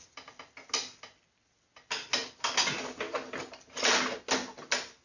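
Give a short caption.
Metal parts of a Snapper rear-engine rider's chain case and frame clicking and clanking irregularly as they are handled and fitted together by hand.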